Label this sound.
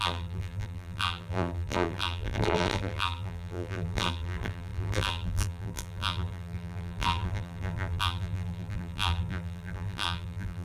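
clicks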